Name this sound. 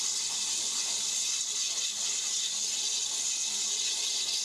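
steam locomotive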